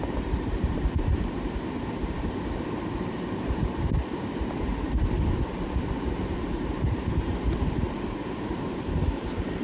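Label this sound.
handling noise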